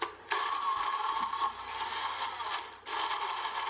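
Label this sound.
blender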